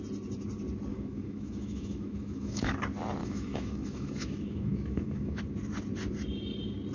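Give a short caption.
Pencil scratching on paper in short, irregular strokes as a drawing is sketched and shaded, over a steady low hum.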